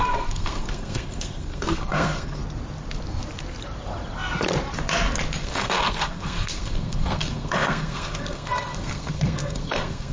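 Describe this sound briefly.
Large kitchen knife cutting up raw whole chickens on a wooden cutting board: irregular sharp chops and cracks as the blade goes through and strikes the board.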